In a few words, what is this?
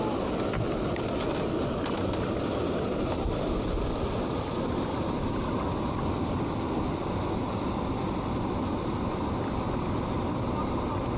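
wind and water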